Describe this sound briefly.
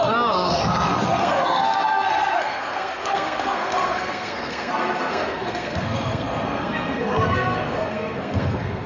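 A volleyball rally in a gym: the ball struck and bouncing off the wooden floor, amid players' calls and spectators' voices carrying through the hall.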